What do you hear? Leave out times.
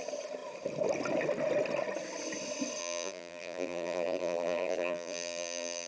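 Scuba regulator breathing recorded underwater: a soft hiss as the diver inhales through the demand valve.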